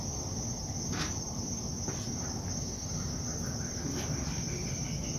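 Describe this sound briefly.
Crickets chirring outdoors at night, a steady high-pitched trill that never stops, over a low background rumble.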